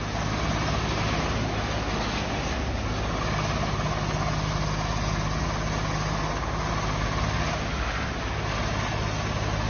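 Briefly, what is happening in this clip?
Wirtgen cold milling machine running, a steady heavy diesel hum with the grinding of its cutter drum milling off the old road asphalt.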